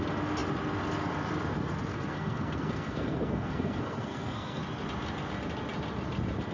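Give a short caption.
Speed Star 40 water-well drilling rig running, its engine giving a steady, heavy mechanical drone.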